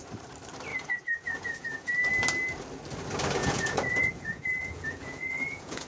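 Domestic pigeons in a loft, cooing, with a burst of wingbeats about three and a half seconds in. Over them runs a high, thin whistle: a quick string of short notes about a second in, a held note, then more short notes rising slightly near the end.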